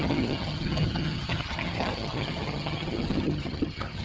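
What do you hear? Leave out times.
Mountain bike descending a rough enduro trail: wind buffeting the microphone and tyres rolling over dirt and rock, with frequent irregular knocks and rattles from the bike.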